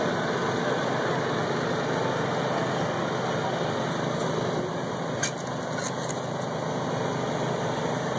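Small portable generator engine running steadily, a constant drone, with a single brief click about five and a half seconds in.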